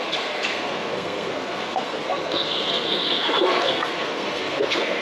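Steady wash of a high, fast-flowing creek, swollen and muddy after rain. A high chirping call comes about halfway through, and three short sharp clicks stand out above the water.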